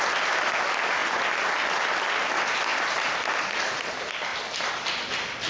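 Audience applause, dense at first and thinning out to scattered claps near the end.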